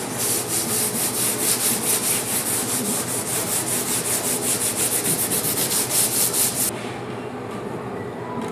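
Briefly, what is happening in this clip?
A sheet of 3M sandpaper is rubbed by hand over a plastic car dashboard pad in quick back-and-forth strokes, scuff-sanding it for paint.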